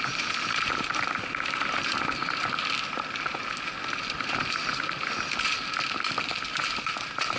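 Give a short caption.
Mountain bike ridden along a dirt forest trail.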